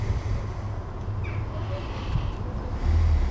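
Outdoor background noise: a steady low rumble with a faint rushing hiss that swells twice, a brief high falling chirp at the very start and a single soft knock about two seconds in.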